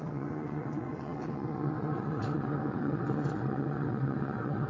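Steady rumbling hum of a Z Grills pellet grill running at about 350 degrees, with a few light clicks about two and a half and three and a half seconds in as a baking dish is set on the rack on its grate.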